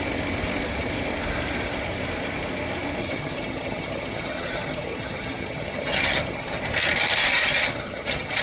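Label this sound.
machine hum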